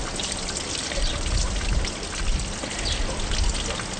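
Flushing water draining in a steady stream from an opened radiator drain tap, running clean now that the rust has been flushed out of the cooling system.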